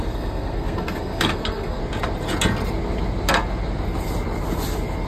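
Steady low rumble of construction machinery running, with a few sharp clicks and knocks scattered through it.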